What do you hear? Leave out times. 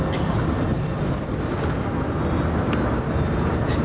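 Steady, loud rumble of road and engine noise inside a moving vehicle as it drives through a rock road tunnel.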